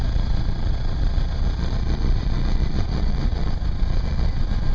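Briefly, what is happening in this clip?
Helicopter's turbine engine and rotor running steadily, heard from inside the cabin as it descends and sets down on a helipad.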